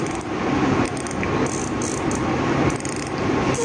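Spinning fishing reel's drag clicking as line is pulled off the spool: a rapid, uneven ratcheting run. The reel is rated for 20 kg of maximum drag.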